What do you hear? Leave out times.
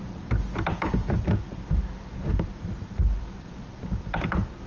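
Computer keyboard typing: short keystroke clicks in irregular bursts with pauses between them.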